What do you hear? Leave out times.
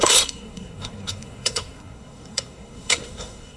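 Metal spoons clinking and scraping against a metal baking tray of baked pumpkin as portions are scooped out.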